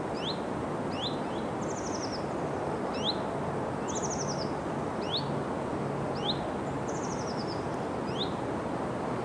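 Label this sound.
bird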